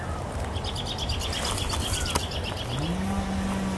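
A songbird's rapid trill of short repeated high notes lasting about two seconds, over a steady low background noise. Near the end a low hum rises in pitch and then holds steady.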